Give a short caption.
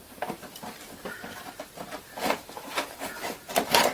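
Plastic splash shield scraping and clattering against the wheel-well liner and suspension as it is worked loose by hand.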